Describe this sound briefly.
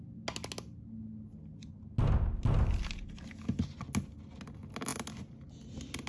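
Long acrylic fingernails tapping and scraping a plastic-wrapped toy package.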